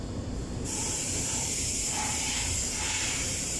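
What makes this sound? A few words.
hiss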